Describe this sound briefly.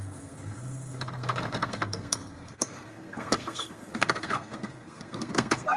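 Small kitchen knife cutting raw potatoes into chunks, the blade clicking and tapping on the plate again and again.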